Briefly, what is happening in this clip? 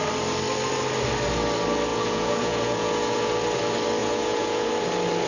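Electric sheep-shearing handpiece running steadily as it cuts through a sheep's fleece, a continuous mechanical buzz with a steady hum.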